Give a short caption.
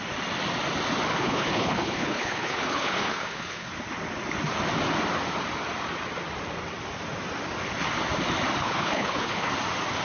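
Small surf, waves of about 6 to 8 inches, breaking and washing up the shore.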